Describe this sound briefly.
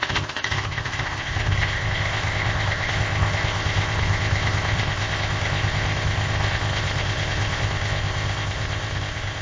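Yanmar marine diesel engine started with the key after a brief beep.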